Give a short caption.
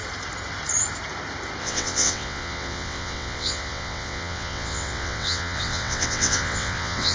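Wild birds singing faintly: repeated high, thin chirps and short rapid ticking trills.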